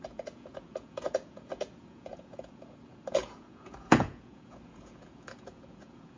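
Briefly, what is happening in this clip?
Clear plastic bottle and small plastic parts being handled on a workbench: irregular clicks, taps and knocks.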